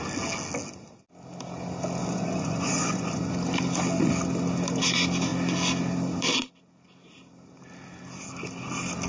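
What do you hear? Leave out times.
Scraping and rubbing handling noise close to the microphone as an angler works a spinning rod and reel against a hooked fish, with several sharp clicks in the later part.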